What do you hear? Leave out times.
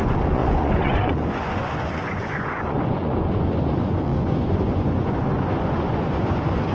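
Loud wind rushing over the camera microphone from the airspeed of a fast speedflying descent, surging louder several times.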